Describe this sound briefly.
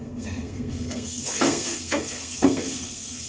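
Bathroom cleaning noises: a few light knocks and clatters of items being handled.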